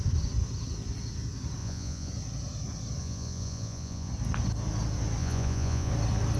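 A steady high-pitched chorus of insects chirring, over a low steady rumble.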